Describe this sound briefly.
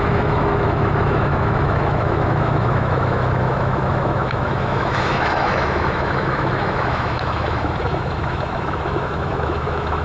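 An engine running steadily, its low hum pulsing slowly under a constant rushing noise.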